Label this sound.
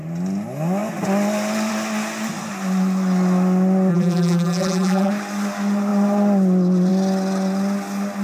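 car engine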